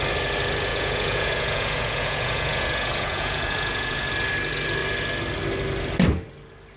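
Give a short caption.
Honda Accord CL9's 2.4-litre DOHC i-VTEC four-cylinder idling steadily and smoothly.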